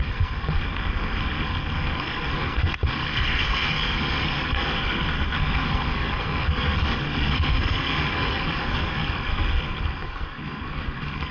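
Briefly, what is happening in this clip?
Sit ski sliding and scraping over groomed snow on a downhill run: a steady hiss with wind rumble on the camera microphone and a few light ticks.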